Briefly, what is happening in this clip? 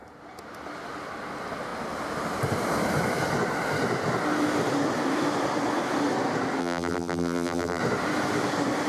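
Electric commuter trains passing at speed, first a JR East E231 series EMU. It is faint as it approaches.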